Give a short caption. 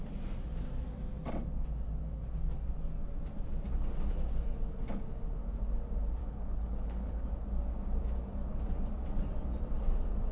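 Solaris Urbino 18 IV articulated city bus driving, heard from the driver's cab: a steady low rumble of engine, drivetrain and tyres, with a few sharp clicks and rattles from the cab.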